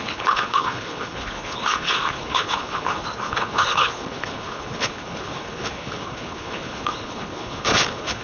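Knife, fork and slotted spoon scraping and tapping against grilled whole fish and the iron sadj as the charred skin is opened and the flesh lifted: a flurry of scrapes and clicks in the first half, then a faint steady hiss with one more tap.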